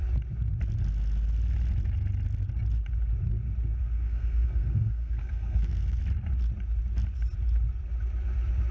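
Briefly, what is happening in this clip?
Fast river water churning and splashing around an ATV being swept along by the current: a loud, steady rumble with scattered knocks.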